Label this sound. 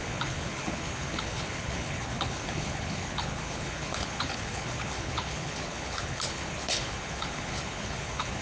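forest ambience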